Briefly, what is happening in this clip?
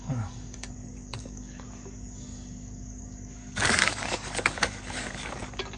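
Small clicks and taps of a spoon and fingers on a stainless steel plate as marinara is spread on griddled bread and shredded mozzarella is sprinkled on.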